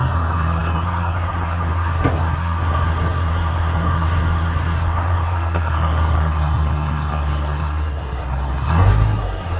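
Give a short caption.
John Deere 310E backhoe loader's four-cylinder diesel engine running steadily while the backhoe boom and bucket are worked.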